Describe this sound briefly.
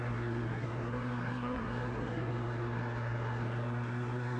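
Toro Grandstand stand-on mower engine running steadily at mowing speed.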